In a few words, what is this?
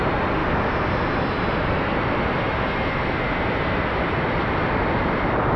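RC plane motor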